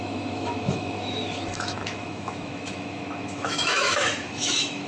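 Low steady hum with a few faint clicks; about four seconds in, two short bursts of clattering as things are handled close by.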